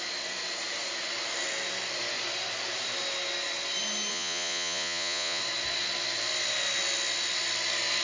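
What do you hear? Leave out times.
Blade Nano CP X micro RC helicopter's motor and rotor whine spooling up, holding a high whine whose pitch wavers as it flies.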